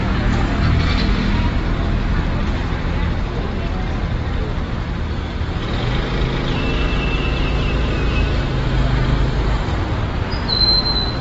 大園仁壽宮, Dayuan Dist., Taoyuan City - In the square of the temple
In the square of the temple, Birds sound, Traffic sound
Taoyuan City, Taiwan, 18 August